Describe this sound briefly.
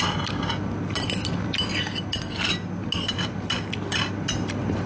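Metal spoon and fork clinking and scraping on a ceramic plate, scooping up the last rice and soup.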